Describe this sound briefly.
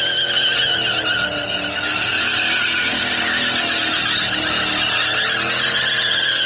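Holden VN Commodore SS V8 held at high revs in a burnout, the revs rising and falling, with the spinning rear tyres screeching against the pad.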